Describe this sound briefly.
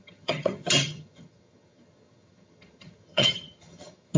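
Wooden boards, a tape measure and a metal square handled on a wooden bench: about five separate knocks and scrapes.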